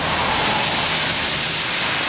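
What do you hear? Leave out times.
Steady hiss of water on a rain-soaked, flooded street, even in level throughout.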